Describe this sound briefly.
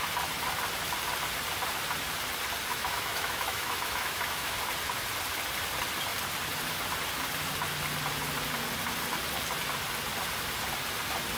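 Steady, heavy rainfall pattering on surfaces as an even, continuous hiss.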